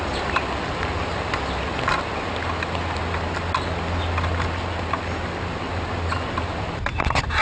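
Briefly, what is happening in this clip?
Chipmunks shucking corn: sparse small clicks and cracks of kernels and husk.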